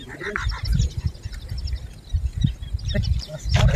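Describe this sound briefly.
A hooked fish splashing at the water's surface as it is played on a fishing rod.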